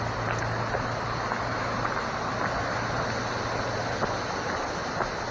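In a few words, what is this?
footsteps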